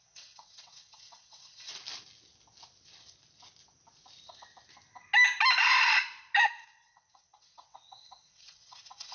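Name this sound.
rooster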